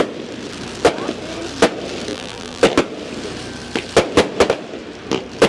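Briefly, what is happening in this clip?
Aerial fireworks going off: an irregular run of sharp bangs and pops, some coming in quick clusters of several reports.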